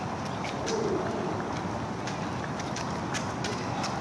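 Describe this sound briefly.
Racewalkers' shoes tapping lightly and irregularly on the asphalt road as they pass, over a steady outdoor background hiss.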